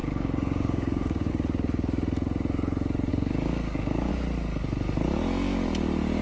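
2012 Yamaha WR450F's single-cylinder four-stroke engine running at a steady throttle while riding, then revving up and dropping back down about a second before the end.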